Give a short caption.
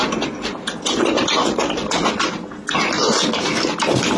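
Close-up mouth sounds of a man eating instant noodles: wet chewing and smacking with several loud slurps.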